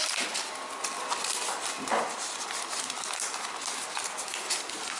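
Origami paper being folded and creased by hand: irregular soft ticks and brief rustles as the fingers press the folds.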